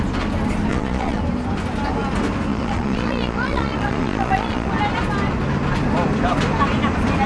Soundscapes > Other
250727 100841 PH Filipino people travelling in a truck trailer
Filipino people travelling in a truck trailer. Here we are with a group of Filipino people (men, women and children) chatting and travelling in the trailer of a big truck (usually used to carry coco nuts or bananas), on the way to a river in which every one will swim and enjoy ! Of course, this is certainly not a regular transportation, and it is not allowed to travel in such a manner, but it might happen, and I didn’t want to miss the opportunity to record such a special trip ! ;-) Recorded in July 2025 with a Zoom H5studio (built-in XY microphones). Fade in/out applied in Audacity.